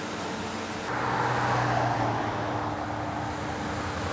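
Road traffic: a vehicle drives past close by, its engine and tyre noise swelling about a second in and then slowly easing off over a steady low hum.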